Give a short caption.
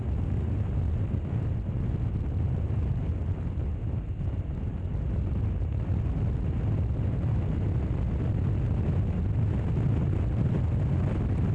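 Wind buffeting the handlebar-mounted camera's microphone, mixed with engine and road noise from a Suzuki Burgman scooter on the move.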